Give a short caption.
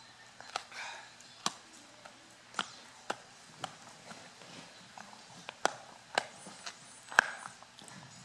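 Dog gnawing and chewing a rawhide treat.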